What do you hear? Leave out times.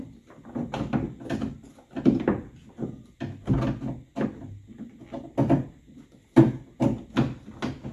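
Plastic keypad door handle being pushed and wiggled into the door skin of a 2009–2014 Ford F-150: a run of irregular clicks, knocks and rattles against the sheet metal as its retaining tabs are worked behind the metal.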